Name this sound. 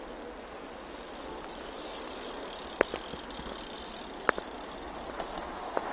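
BMX bike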